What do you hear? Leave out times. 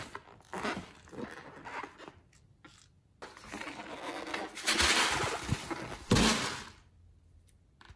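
Hands cutting and squeezing slime-filled rubber balloons over a glass bowl: a few bursts of rubbing and handling noise, the two loudest each ending with a sharp click. Between them, fainter soft sounds as the contents are squeezed out into the bowl.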